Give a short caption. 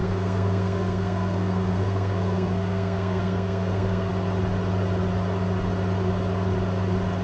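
Qidi i-Mate S 3D printer running a test print: a steady machine hum with a few constant low tones over a light hiss.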